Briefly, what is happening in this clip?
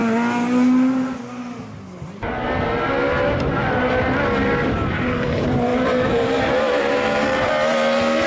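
Rally car engines driven hard through a bend one after another, first a Ford Escort Mk1, later a Peugeot 106 and a Citroën C2. Each engine's pitch climbs under full throttle and drops sharply on lifts and downshifts. The sound changes abruptly several times as one car gives way to the next.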